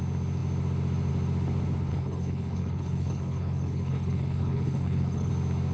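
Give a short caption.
Fishing boat's engine running steadily: a loud, even, low drone.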